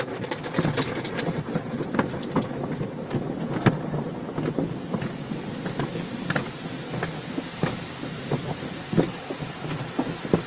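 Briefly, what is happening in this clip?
Car wash water spray drumming and pattering on a car's body, a steady wash of water noise with many irregular sharp taps.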